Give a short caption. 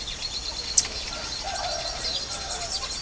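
Several wild songbirds calling: clear whistled phrases that bend up and down in pitch, over a steady stream of high, thin chirps.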